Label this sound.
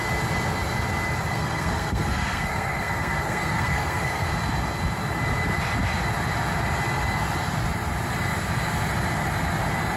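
combine harvester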